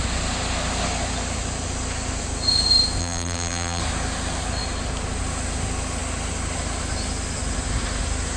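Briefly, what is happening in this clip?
Diesel railcar running along the track with a steady low rumble.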